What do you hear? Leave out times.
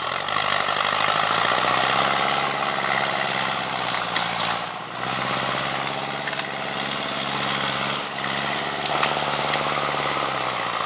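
John Deere 440A log skidder's diesel engine running under load as it drags out a log.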